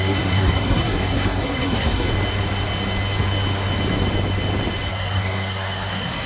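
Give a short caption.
TBS Discovery Pro quadcopter's brushless motors, close to the onboard camera.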